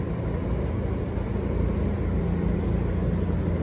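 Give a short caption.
New York City subway train running away along the elevated tracks.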